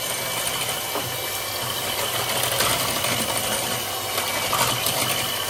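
Electric hand mixer running steadily, its beaters whisking cake batter.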